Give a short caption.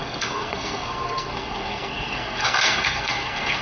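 Light clicks and knocks from handling, over a steady room hiss.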